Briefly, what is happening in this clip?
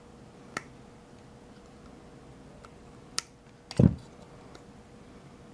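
Small flush cutters trimming component leads on a circuit board.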